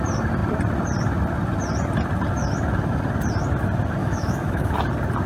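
A steady low rumble, with a high, short down-and-up chirp repeating about once a second over it.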